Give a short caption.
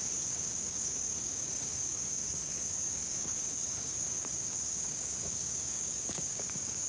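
Steady, high-pitched chorus of insects, with footsteps and rustling through undergrowth underneath it.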